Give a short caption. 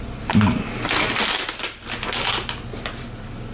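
The foil snack bag crinkles as it is handled.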